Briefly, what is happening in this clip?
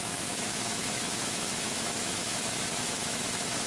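A full-scale 3D-printed rotating detonation rocket engine combustor firing steadily on a test stand. Its exhaust makes a loud, unbroken rush with a single steady tone held through it.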